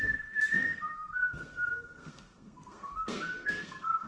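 A man whistling a tune: a long held high note, a few lower notes, then a run of notes stepping upward near the end. Light knocks and clatter from tools and things being moved around the shed sound under it.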